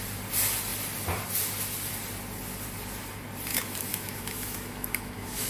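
Steady low hum of a fast-food restaurant's indoor room, with a few faint clicks and short rustles and one brief thump about a second in.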